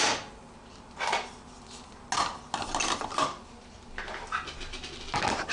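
Child's plastic cups and plates knocking and clattering against the wire racks of a Whirlpool dishwasher as they are loaded, a string of light irregular knocks.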